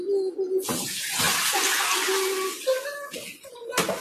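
Kitchen tap water running into a plastic basin in the sink, starting about a second in and stopping after about two seconds.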